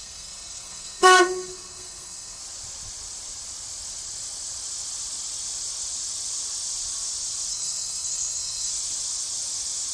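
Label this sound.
car horn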